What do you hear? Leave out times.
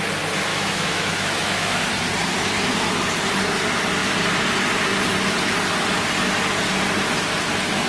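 Steady rushing of running water, an even hiss with a faint low hum underneath.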